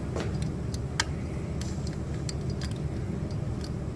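Scattered small clicks and ticks of a plastic IC socket and circuit board being handled as the socket's legs are pushed into the board's holes, over a steady low hum.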